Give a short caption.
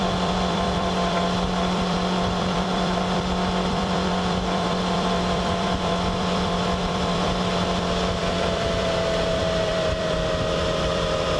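Yamaha XJ6F's 600cc inline-four engine running at a steady cruising pace, with wind noise on the microphone.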